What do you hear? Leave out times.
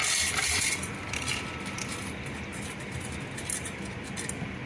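Automatic pet feeder dispensing dry kibble.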